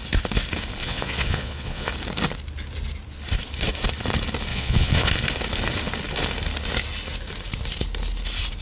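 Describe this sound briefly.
Reformed blocks of iron oxide powder and cornstarch being crushed by hand, crumbling and crunching in stretches with short pauses.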